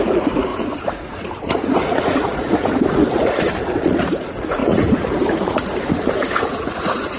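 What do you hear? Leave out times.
Shallow stream water rushing, mixed with wind buffeting and handling noise on the microphone.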